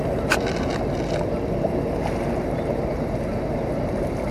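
Steady low rush of wind and flowing river water, with a single short click about half a second in.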